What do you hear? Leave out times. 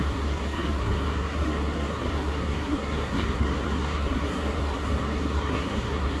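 Steady low rumble and hiss of restaurant room noise, with a few faint clicks.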